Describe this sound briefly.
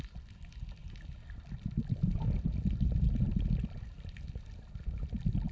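Scuba diving heard underwater through a GoPro's waterproof housing.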